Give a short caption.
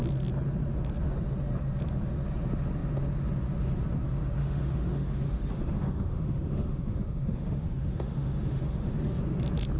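Steady rush of wind and road noise on a bicycle-mounted camera moving in a tight pack of road racers at about 35 km/h, with a low steady hum and a few sharp clicks.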